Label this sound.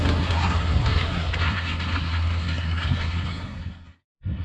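tractor engine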